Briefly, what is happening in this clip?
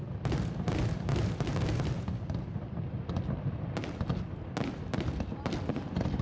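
Fireworks finale: aerial shells bursting in rapid succession, a dense, unbroken run of booms over a continuous low rumble.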